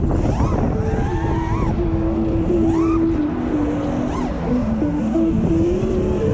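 5-inch FPV freestyle quadcopter's brushless motors and props (T-Motor Velox 2207 1750kv, HQProp Ethix S4) whining in flight, the pitch gliding up and down with each throttle punch and settling into steady tones between moves, over a constant low rumble.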